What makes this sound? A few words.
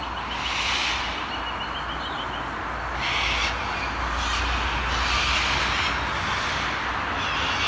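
kookaburra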